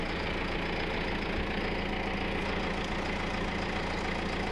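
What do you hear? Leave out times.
John Deere 6330 tractor's diesel engine idling at steady low revs, close by.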